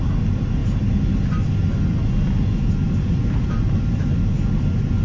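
Steady low rumble of cabin noise inside a Boeing 767-300ER airliner as it rolls along the ground at the airfield after landing.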